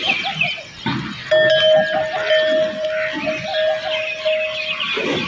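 A clear ringing tone starts suddenly about one and a half seconds in and holds steady for about three and a half seconds, over small birds chirping.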